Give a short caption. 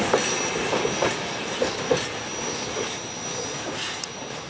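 A train rolling on rails, its wheels clicking irregularly over rail joints with a thin, steady, high squeal, fading steadily away.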